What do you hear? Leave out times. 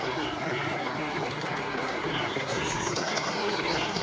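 Diesel tractor engine running steadily with a fast, even knock.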